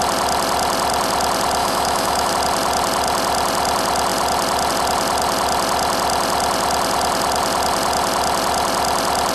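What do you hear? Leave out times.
A steady, unbroken mechanical drone like an idling engine.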